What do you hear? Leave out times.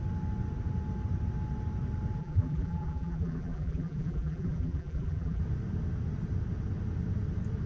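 Boeing 787-9 passenger cabin during the climb after takeoff: a loud, steady roar of the engines and airflow, heaviest in the low end.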